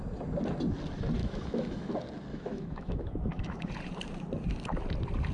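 Wind buffeting the microphone and small waves lapping against a kayak hull, with scattered small knocks and clicks throughout.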